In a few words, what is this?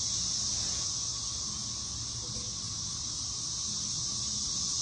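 insects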